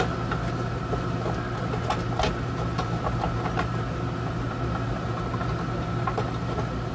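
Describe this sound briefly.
Scattered clicks and small knocks of a screwdriver backing screws out of a radio's plastic back panel, and of the plastic case being handled, over the steady hum of an air conditioner.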